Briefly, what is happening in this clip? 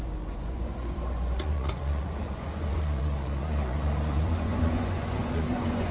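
Tour boat's motor running, a steady low hum rising a little in pitch and getting louder as the boat picks up speed.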